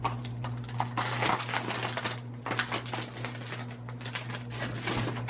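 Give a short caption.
Small clicks, taps and rustling of a makeup brush set and its packaging being handled.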